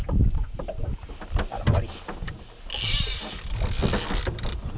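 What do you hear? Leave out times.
Wind buffeting the microphone and chop on a small aluminium fishing boat, with repeated knocks and thumps of gear against the hull as a fish is brought alongside.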